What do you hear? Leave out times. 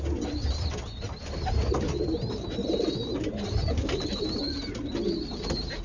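Domestic pigeons cooing continuously in a low, warbling run.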